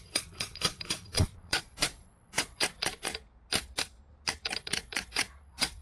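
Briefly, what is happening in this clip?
Rapid light metallic taps on an adjustable wrench clamped around an outboard's driveshaft, tapping a stainless steel ring down against the new water pump impeller.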